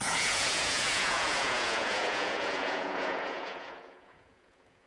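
High-power amateur rocket's solid-propellant motor igniting and lifting off: a sudden loud roar that holds steady for about three and a half seconds, then fades away over about a second as the rocket climbs.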